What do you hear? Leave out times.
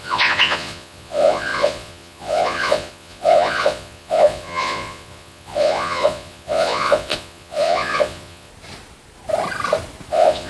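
Tom turkey calling at its own reflection in a mirror.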